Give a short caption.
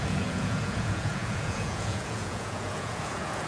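Twin turbofan engines of a taxiing Embraer 190 airliner running at low power.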